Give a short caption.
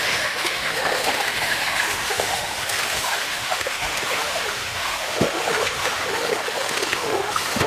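Muddy water trickling and splashing out of a drain pipe into a shallow ditch, with occasional sharp splashes in the water.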